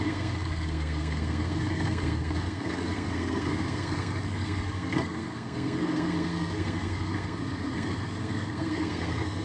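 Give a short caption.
Engine of a small tracked stump grinder running hard while its spinning cutting wheel grinds into a tree stump. The engine note sags under load now and then.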